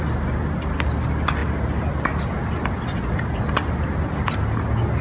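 Tennis ball being struck by racket strings and bouncing on a hard court: a series of short, sharp pops at irregular intervals, the strongest a little under halfway through, over a steady low rumble.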